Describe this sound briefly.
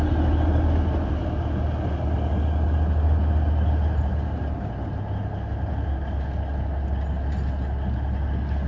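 Alishan Forest Railway diesel locomotive DL43 running light along the track.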